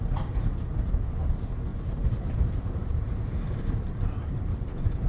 Tram ride, Beograd, Serbia - (332) Shaky tram with surreal announcements
Binaural recording of a really shaky tram ride with unreal speaker announcements
Recorded with Soundman OKM + Iphone7 (with zoom adapter).